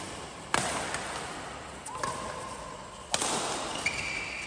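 Badminton rackets hitting a shuttlecock during a doubles rally in a reverberant sports hall: two sharp, echoing hits about half a second in and about three seconds in, with lighter hits and brief squeaks between them.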